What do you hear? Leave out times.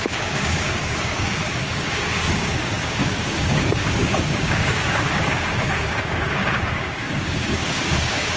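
Steady rushing noise of floodwater and heavy rain, heard while moving through a flooded street, with wind buffeting the microphone and a deep rumble underneath.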